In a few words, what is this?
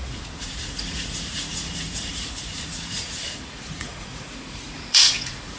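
click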